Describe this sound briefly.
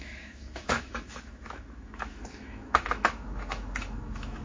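Scattered sharp plastic clicks and taps from an Asus X501A laptop's case and keys being handled and pressed by hand.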